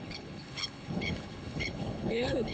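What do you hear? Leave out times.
Wind buffeting the microphone.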